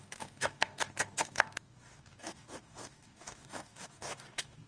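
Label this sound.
knife chopping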